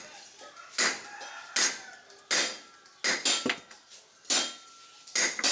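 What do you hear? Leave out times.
Hand hammer striking a steel knife blade on a small anvil block.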